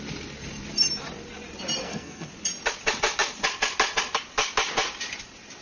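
Metal clicking and clinking of hand tools worked on a removed Ashok Leyland truck gearbox: two single clinks, then a quick run of about five clicks a second for a couple of seconds.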